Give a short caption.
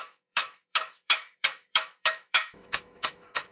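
Hand hammer striking a flat piece of steel on a steel anvil, each blow with a short metallic ring.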